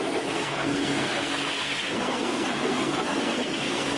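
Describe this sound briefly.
Pressure washer running steadily, its jet hissing as it rinses a boat hull and outboard motor leg, over the even hum of the washer's motor.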